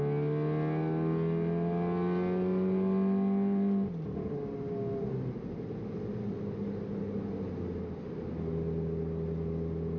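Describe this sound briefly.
Turbocharged four-cylinder of a 2017 VW Alltrack with an AWE Touring cat-back exhaust, IS38 turbo and downpipe, accelerating hard.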